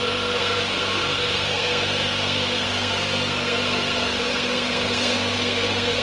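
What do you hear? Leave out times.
FAWDE six-cylinder diesel engine running steadily at a constant speed during a full-throttle load test, a continuous even engine note with no change in pitch.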